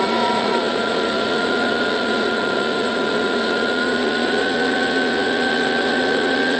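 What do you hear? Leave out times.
Electric motor and propeller of a radio-controlled model plane, heard from an onboard camera, running at a steady high whine.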